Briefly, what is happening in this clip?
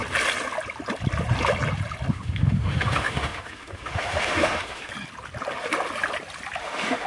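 Shallow pond water sloshing and splashing in irregular bursts, stirred up by people working in it.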